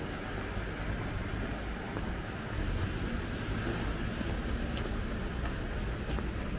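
Steady low rumble of outdoor city ambience, a little louder from about two and a half seconds in, with a few faint sharp clicks about four and a half and six seconds in.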